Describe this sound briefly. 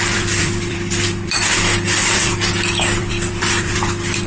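Metal fork clinking and scraping against a glass mixing bowl while stirring tuna and mayonnaise.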